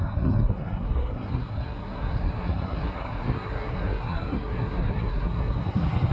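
Wind rumbling on the microphone of a camera riding on a moving bicycle, with motor traffic running close by in the street.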